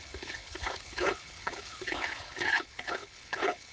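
A steel ladle scraping and stirring beef pieces frying in a black iron wok, in repeated strokes about two a second, over the sizzle of the frying meat.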